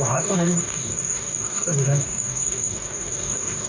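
Steady high-pitched insect trill with a brief break about three seconds in. A man's voice is heard briefly near the start and about two seconds in.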